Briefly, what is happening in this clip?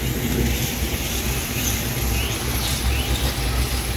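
Outdoor ambience: a steady low rumble.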